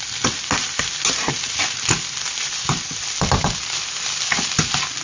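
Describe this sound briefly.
Stir-frying rice in a pan.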